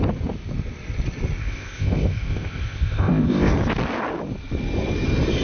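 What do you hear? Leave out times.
Wind rushing and buffeting the phone microphone on a moving motorbike, with the bike's running and road noise underneath; the rumble swells and dips unevenly.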